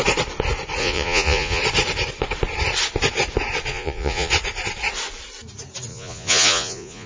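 Hand-cranked pencil sharpener grinding a pencil: a dense run of rapid scratchy clicks that starts abruptly, then a pencil scratching along a wooden board.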